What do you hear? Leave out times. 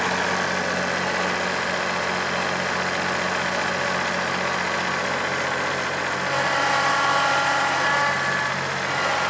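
Compact tractor engine running under load as the tractor moves in with its front loader to push over trees.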